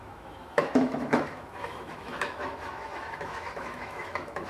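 A spoon stirring milk in a metal pot, knocking sharply against the pot twice about a second in, then scraping and rubbing around it with small clicks.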